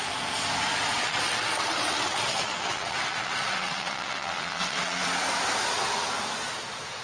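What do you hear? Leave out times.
Passing road traffic.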